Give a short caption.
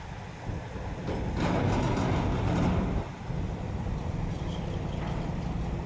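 Heavy diesel engines running steadily.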